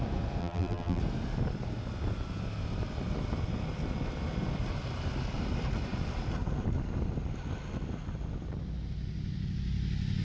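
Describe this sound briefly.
Sport motorcycle at track speed heard from an onboard camera: the engine note rises and falls with wind rush over the microphone.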